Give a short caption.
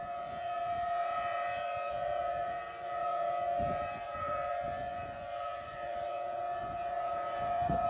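Federal Signal Thunderbolt 1000T outdoor warning siren sounding a steady chord-like tone on its monthly test. Its pitch holds while its loudness slowly swells and fades as the rotating horn sweeps toward and away from the listener.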